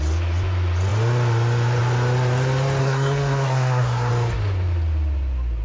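Engine of a caged Jeep Cherokee trail rig revving up under load as it climbs a steep, muddy slope, held at high revs for about three seconds, then dropping back toward idle near the end.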